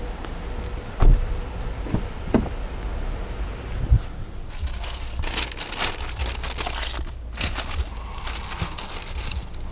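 Thin plastic bag crinkling and rustling as hands rummage in it, thickest in the middle of the stretch. A sharp thump comes about a second in, with a few lighter knocks.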